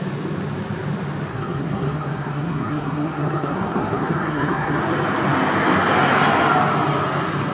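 A vehicle passing by, heard over a steady low hum. Its noise swells slowly, peaks about five and a half to six and a half seconds in, and begins to fade near the end.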